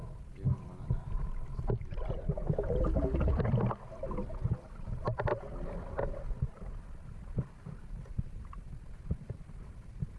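Muffled underwater noise through a submerged camera: low rumbling water movement with scattered knocks and clicks, busier about two to four seconds in.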